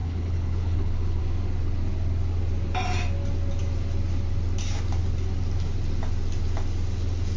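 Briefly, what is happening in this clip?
A steel spatula stirring and scraping in a kadai as spice paste with bay leaves and dried red chillies fries with a light sizzle.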